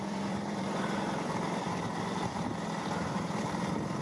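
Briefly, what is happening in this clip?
Small combustion engine of a ride-on miniature-railway locotractor running under way on its first trial.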